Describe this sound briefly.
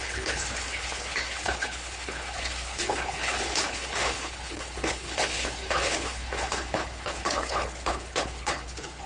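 Ground green masala paste sizzling as it hits hot oil in a nonstick kadai, with a steel ladle scraping and knocking against the pan as it is stirred.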